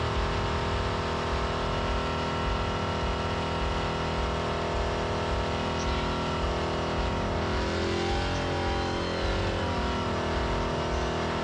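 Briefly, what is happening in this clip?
Ford pickup truck doing a burnout, its engine held at high revs with the tyres spinning in place.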